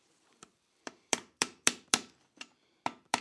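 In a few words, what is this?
hammer on anvil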